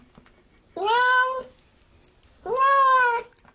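Domestic cat meowing twice: two loud, drawn-out meows about a second and a half apart, each rising at the start and then holding steady.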